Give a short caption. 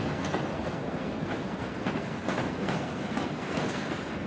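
Freight cars rolling past on the near track: a steady rumble of steel wheels on rail with repeated clicks and clacks as the wheels cross rail joints.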